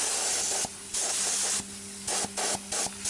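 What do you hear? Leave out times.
Sandblasting gun hissing inside a blast cabinet over a steady machine hum.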